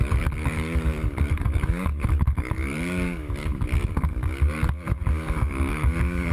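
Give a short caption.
Dirt bike engine running hard through snow, its pitch rising and falling over and over as the throttle opens and closes.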